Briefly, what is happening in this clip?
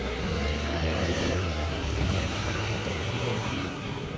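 Mack McNeilus front-loader garbage truck's diesel engine running with a steady low rumble.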